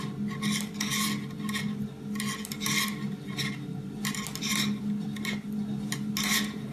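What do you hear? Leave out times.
Metal double-pointed knitting needles clicking and scraping against one another in an irregular patter as knit stitches are worked in the round, over a steady low hum.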